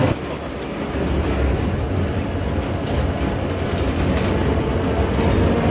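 Vintage electric tram running on street track, heard from inside the car. A steady motor whine cuts off abruptly about half a second in, leaving a steady low rumble of wheels on rails with a few sharp clicks. A fainter whine comes back in the second half.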